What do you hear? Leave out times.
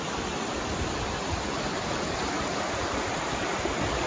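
River rapids: water rushing and churning over rocks in a steady, unbroken rush.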